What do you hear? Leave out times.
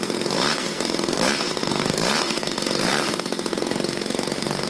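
XYZ 20cc two-stroke gas engine of a model Corsair running with its propeller turning.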